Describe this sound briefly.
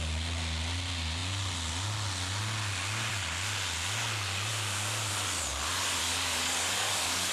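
Modified-class pulling tractor's supercharged engines under load while pulling the sled.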